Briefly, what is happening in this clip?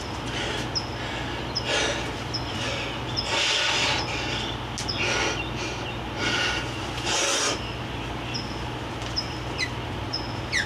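A person breathing hard.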